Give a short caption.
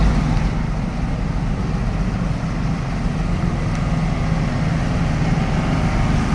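Road traffic on a city avenue: engines of cars and heavier vehicles rumbling steadily as they pass, swelling a couple of times.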